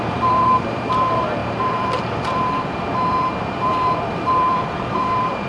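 A vehicle's backup alarm beeping steadily, one single-pitched beep about every two thirds of a second, over a steady background rumble of vehicles.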